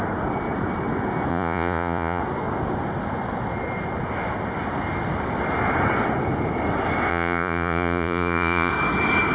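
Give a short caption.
Boeing 737-300's CFM56 turbofan engines on landing approach.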